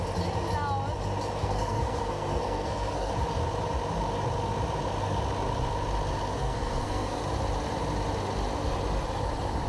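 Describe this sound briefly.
Ride noise on board a Mondial Turbine fairground ride as it starts and swings up: a steady mechanical drone mixed with voices.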